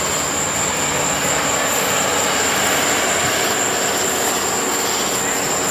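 Crickets chirring in one continuous high tone over a steady low rumbling noise.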